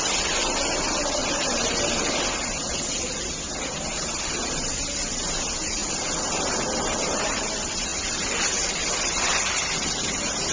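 Steady rushing noise of factory machinery running, even and unbroken.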